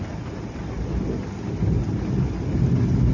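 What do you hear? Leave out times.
Steady rain falling on a street and pavement.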